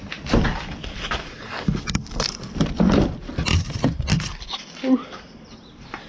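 A truck canopy's side window, in its frame, being worked loose and pulled out of its opening: a string of sharp knocks, clunks and rattles of frame and glass, densest in the middle.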